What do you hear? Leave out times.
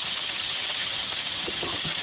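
Chicken and beef skewers sizzling on a large round black pan over a wood fire.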